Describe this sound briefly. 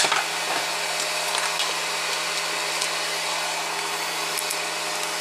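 Steady whir of a 3D printer's cooling fans with a faint hum, under scattered light clicks and taps of a hard plastic printed part being handled and flexed.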